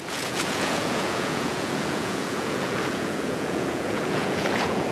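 Ocean surf washing steadily, fading in from silence over the first half second.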